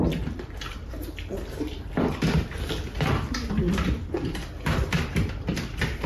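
Hands squelching and mashing curry-soaked rice on steel plates, with chewing and lip smacking, in irregular wet clicks and squishes.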